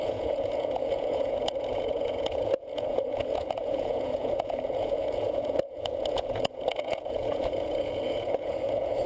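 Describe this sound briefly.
Wind and riding noise on a racing cyclocross bike's onboard camera: a steady rushing rumble from the bike rolling fast over grass and dirt, broken by a few brief dropouts as it jolts over the ground.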